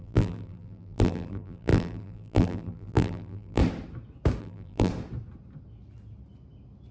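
Rattan practice sword landing a quick run of eight sharp blows on a target, about one every two-thirds of a second, each with a short ring, stopping about five seconds in: repeated flat snap strikes.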